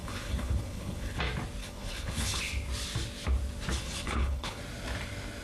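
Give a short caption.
Kitchen handling noises: scattered knocks and clatter of cookware and utensils against a countertop and a wooden cutting board.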